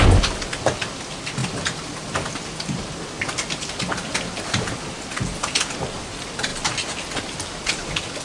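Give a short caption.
Raccoons eating dry kibble off a wooden deck: a steady scatter of faint crunches and clicks.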